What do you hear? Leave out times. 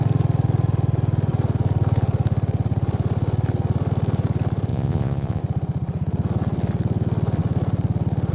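Motorcycle engine running steadily under way while riding along a dirt track, with road noise beneath it.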